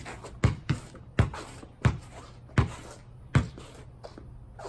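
A basketball bouncing on a concrete patio: about seven sharp bounces, one every half to three-quarters of a second, then a couple of fainter ones near the end.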